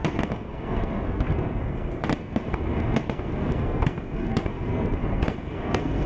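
Aerial firework shells bursting: continuous low booming with many sharp cracks and bangs at irregular intervals.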